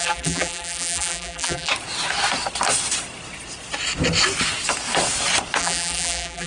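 Paper pages of a coloring book being turned and smoothed flat by hand: irregular paper rustling and rubbing, with a few sharp clicks about one and a half, two and a half and five and a half seconds in.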